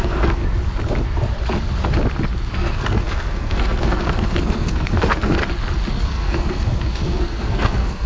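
Wind buffeting the microphone with a constant low rumble, and scattered knocks and rattles throughout.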